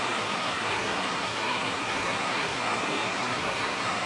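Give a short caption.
Fire engine running steadily at the fire scene, a continuous engine-and-pump noise with faint steady whining tones.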